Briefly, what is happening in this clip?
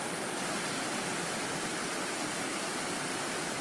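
Wide creek waterfall pouring over a rock ledge into churning whitewater: a steady rushing of falling water.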